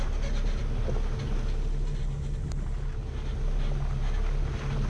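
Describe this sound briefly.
Wind rushing over an action camera mounted on a 4x4 off-roader, over the steady drone of the vehicle's engine and its tyres on a muddy track.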